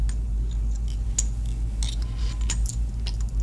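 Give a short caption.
Light, irregular small clicks and ticks of tying thread and a wire whip-finish tool being worked around a hook in a fly-tying vise, over a low steady hum.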